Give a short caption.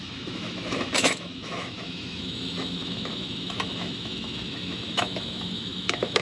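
Sharp metallic clicks and clinks from a hurricane oil lantern being handled.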